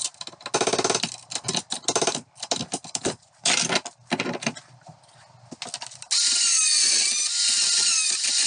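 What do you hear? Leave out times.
Mini die grinder with a carbide burr cutting the old needle roller bearing out of a classic Mini top suspension arm.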